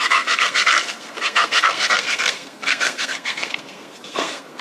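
Scissors cutting a circle out of a sheet of green paper: runs of quick snipping, rasping strokes in bursts, thinning to a few separate strokes near the end.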